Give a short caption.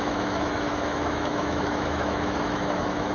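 Model train rolling past on the layout track: a steady hum under a running rush of wheel and motor noise that grows a little louder as the locomotive and its freight cars come by.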